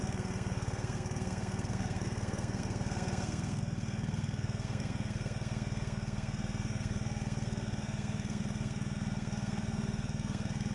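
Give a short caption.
Small engine of a ride-on backyard-railway locomotive running steadily as it hauls along snow-covered track.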